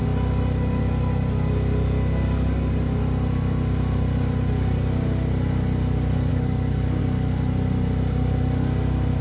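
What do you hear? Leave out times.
Motorboat engine running at a steady speed as the boat cruises.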